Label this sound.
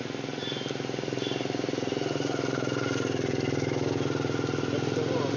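engine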